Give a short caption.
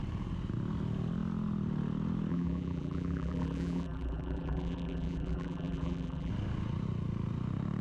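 Dirt bike engines running on a trail ride, the pitch repeatedly rising and falling as the throttle is opened and eased off.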